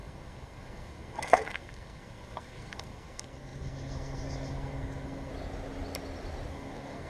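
A short splash of water about a second in as a released perch is let go into the river. From about halfway through, a steady low hum runs under faint water noise, with a couple of small clicks near the end.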